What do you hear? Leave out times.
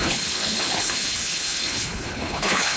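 Inside the cab of New Haven 3025, a Chinese-built 2-8-2 Mikado steam locomotive, under way.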